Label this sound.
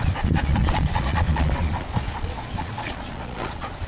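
dog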